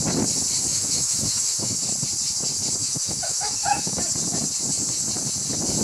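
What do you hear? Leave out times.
Twenty-day-old Petit Basset Griffon Vendéen puppies shuffling and rustling about on blankets.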